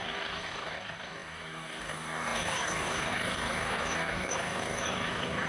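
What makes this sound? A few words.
aircraft engine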